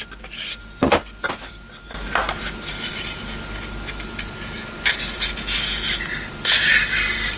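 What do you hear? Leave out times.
Hand work on small wooden parts: scraping and rasping strokes on wood.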